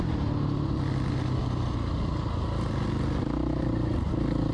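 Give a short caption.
KTM 525 XC quad's single-cylinder four-stroke engine heard from on board while it is ridden.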